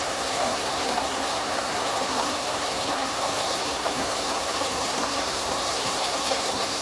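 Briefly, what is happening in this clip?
Small rocky stream flowing and splashing over stones: a steady rush of water.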